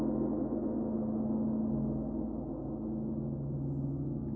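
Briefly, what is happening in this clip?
Gongs ringing with a long, slowly pulsing hum that gradually fades.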